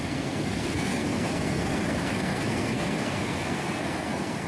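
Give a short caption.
Ocean surf.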